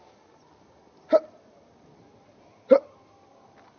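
A man's voice gives two loud, short hiccup-like bursts about a second and a half apart.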